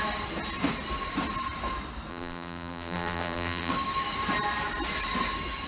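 Class 350 Desiro electric multiple unit squealing as it runs slowly into the platform: a high, many-toned metallic squeal in two long spells, fading briefly about two seconds in and returning about a second later, over a low rumble.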